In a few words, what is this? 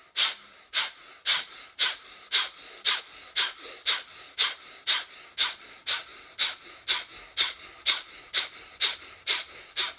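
breathing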